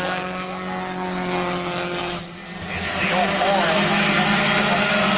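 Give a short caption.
Several four-cylinder stock-car engines racing on a short oval track at once, their pitch rising and falling as the cars circulate.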